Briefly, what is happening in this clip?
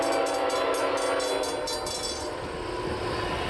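Covered hopper cars of a freight train rolling past on steel wheels with a steady squeal.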